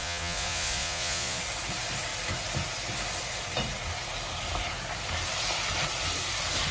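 Beef and dried beef with onions and spices sizzling as it fries in a steel pot, while a wooden spatula stirs it, with a faint knock or two of the spatula against the pot.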